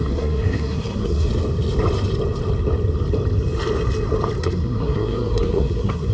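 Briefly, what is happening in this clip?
Steady low rumbling noise, heaviest in the bass, with faint scattered light clicks over it.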